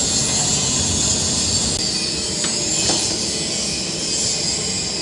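Steady, even hissing noise, with two faint light clicks a little past the middle.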